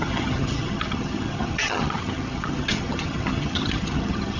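Scattered clicks and crackles of a stiff plastic honeycomb package as its peel-off film is picked at and pulled, the loudest about one and a half seconds in.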